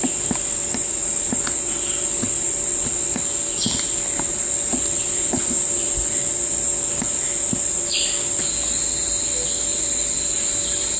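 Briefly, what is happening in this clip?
Rainforest insect chorus: a steady, high-pitched drone of calling insects.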